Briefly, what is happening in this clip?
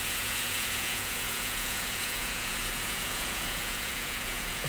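Onion and spice masala sizzling steadily in hot mustard oil in a non-stick wok, just after a splash of water is added to keep the spices from burning, with a few light knocks of a wooden spatula stirring.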